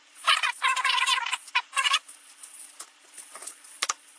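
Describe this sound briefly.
Shells of hard-boiled eggs crackling and crinkling as they are cracked and peeled by hand. The sound comes in short irregular bursts with pauses between.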